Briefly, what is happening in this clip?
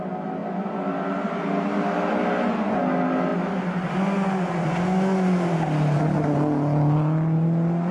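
Classic rally car's engine approaching at speed and growing louder.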